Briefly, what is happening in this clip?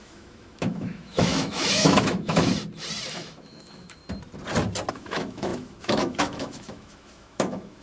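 Cordless drill-driver backing screws out of a van rear door's thin wooden lining panel. It whirs in several runs, the first two longer.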